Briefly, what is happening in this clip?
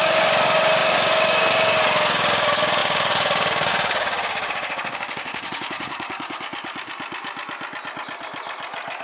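Motor Sich MB-8 walk-behind tractor's engine running steadily under load as it pulls a plough through the soil.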